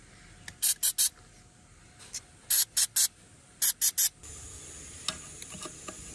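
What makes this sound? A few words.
spray can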